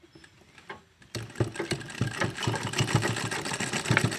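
Sewing machine stitching a seam: a fast, even mechanical clatter that starts abruptly about one and a half seconds in. Before it, a few faint clicks as the fabric is set under the presser foot.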